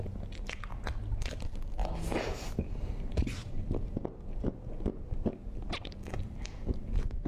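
Close-miked eating sounds of frosted sponge cake being eaten with a spoon: wet lip smacks and mouth clicks while chewing, with a spoon scooping cake in between.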